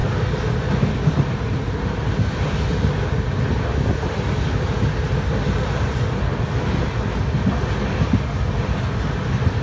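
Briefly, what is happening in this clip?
Express passenger train running steadily, heard from aboard a coach: a constant loud rumble of the train on the rails.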